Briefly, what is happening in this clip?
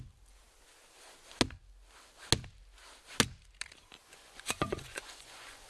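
Axe chopping and splitting wood.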